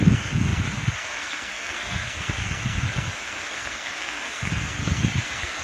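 Shallow stream babbling and trickling over stones, with low rumbling swells at the start, in the middle and near the end.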